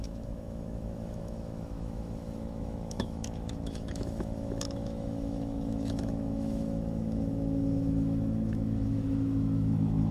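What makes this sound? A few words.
engine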